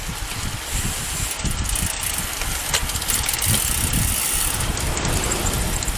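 Wind buffeting the microphone of a camera riding on a bicycle at race speed, a loud, uneven low rumble with a few small clicks.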